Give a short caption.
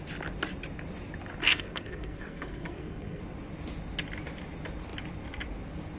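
Irregular small metal clicks and taps of an Allen key turning a bolt on a steel elliptical climber frame as the bolt is tightened.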